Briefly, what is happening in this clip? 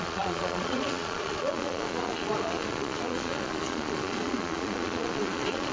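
Indistinct talk from a group of people over the steady hum of water-treatment plant equipment.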